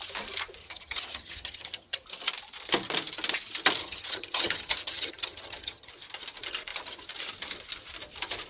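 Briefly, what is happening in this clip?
Thin bamboo strips rustling, clicking and scraping against each other as they are woven by hand into a basket: a dense run of small irregular clicks.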